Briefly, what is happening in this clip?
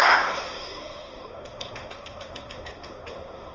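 A single loud, sharp knock or bang with a short ringing tail.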